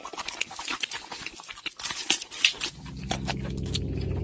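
Exaggerated eating sounds: a dense run of wet, crackly chewing and smacking clicks. About two and a half seconds in, a loud, low, steady hum sets in and carries on under the clicks.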